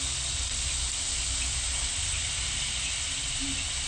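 Spiral-cut, flour-coated potato on a skewer deep-frying in hot oil, a steady sizzle and bubbling, over a steady low hum.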